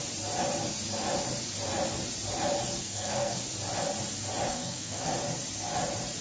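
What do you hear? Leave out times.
Graco airless paint sprayer gun hissing as it sprays paint.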